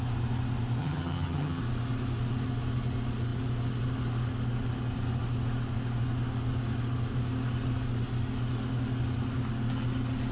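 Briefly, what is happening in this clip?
A steady low hum that holds the same pitch and level throughout.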